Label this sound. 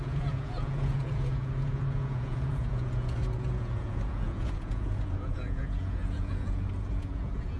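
van engine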